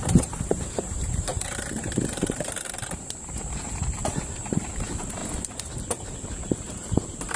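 Mountain bike rattling and clattering over a bumpy dirt singletrack: irregular knocks and clicks from the bike's chain and frame over a low rumble of tyres and wind, with a brief stretch of faster, denser clicking about one and a half seconds in.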